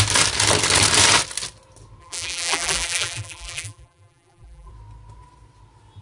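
Clear plastic bag and paper wrapping crinkling as a small cloth mask is pulled out of them, in two spells of handling about a second apart.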